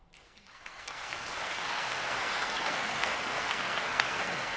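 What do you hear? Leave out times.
The last chord of a string ensemble with harpsichord fades out. After a short hush.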